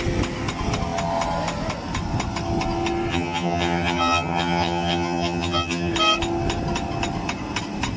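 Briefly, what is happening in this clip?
Fishing boat's engine running steadily under rushing wind and sea-water noise, with a humming engine tone that swells and fades several times.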